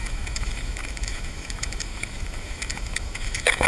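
Handheld camera jostled as its holder runs on a paved road: faint rubbing and ticks, then a quick run of loud knocks near the end.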